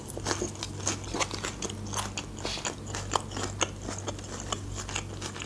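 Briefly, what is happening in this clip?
Close-miked mouth sounds of eating: crunchy bites and chewing, made of many small irregular clicks and crackles. A steady low hum runs underneath.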